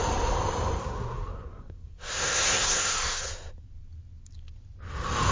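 A man breathing deeply and audibly into the microphone. A long breath lasts about two and a half seconds, then after a short pause a louder breath of about a second and a half follows; another breath begins at the very end.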